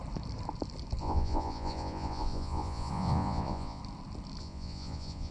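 Underwater sound through a camera held below the surface in shallow water: a muffled low rumble of moving water with scattered clicks and a steady fine crackle, and a swell of bubbling about three seconds in.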